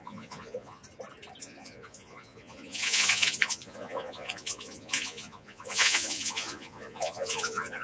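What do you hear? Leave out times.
A finger rubbing the teeth with small wet clicks and scrubbing.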